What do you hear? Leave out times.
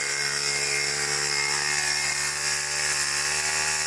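Small grass-cutter engine, converted to drive a water pump, running steadily at speed, its pitch wavering slightly as it turns the pump impeller.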